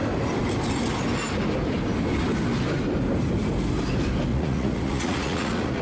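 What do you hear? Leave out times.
Double-stack intermodal well cars of a BNSF freight train rolling past close by: a steady loud rumble of steel wheels on rail, with clacking over the rail joints.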